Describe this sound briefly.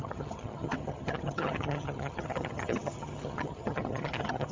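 Onewheel's fat tyre rolling fast over a sandy dirt trail at about 15 mph, with wind on the microphone and many sharp knocks and crackles from the rough ground.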